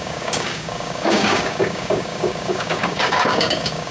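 Rustling and light knocks of parts and packaging being handled and moved aside, with a louder rustle about one and a half seconds in and another a little past three seconds, and a few soft ticks between them.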